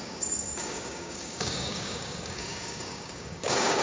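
Badminton rally in a large indoor hall: three racket hits on the shuttlecock about a second or two apart, the last, about three and a half seconds in, much the loudest and echoing.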